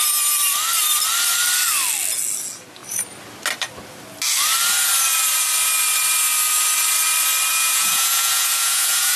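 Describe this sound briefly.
Angle grinder deburring the freshly cut end of a metal tube: a steady motor whine over a grinding hiss.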